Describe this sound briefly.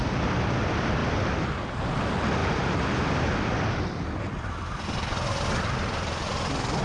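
Kart engine running hard under throttle, heard on board, with wind rushing over the microphone.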